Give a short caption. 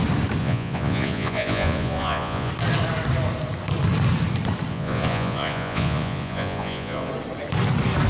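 Basketballs bouncing on a hardwood gym floor, a run of irregular sharp thuds.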